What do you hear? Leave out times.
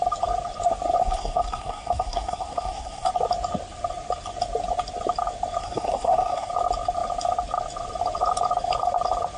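Muffled underwater sound picked up by a camera sealed in a dive case: a steady hum with faint scattered clicks and low rumbles.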